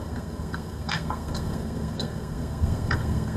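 Light clicks and taps of a small hinged metal tin being handled and opened, a few scattered ticks over a few seconds. Under them runs a low steady rumble of a truck delivering a dumpster.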